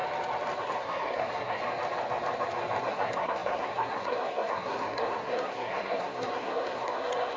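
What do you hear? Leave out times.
HO-scale model freight train running steadily on the track, pulled by a sound-equipped Broadway Limited Paragon locomotive.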